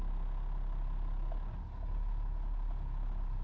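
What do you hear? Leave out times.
Heavy truck's diesel engine running at low speed, heard from inside the cab as the truck creeps up onto a trailer with the clutch and brake feathered. A steady whine sits over the engine rumble.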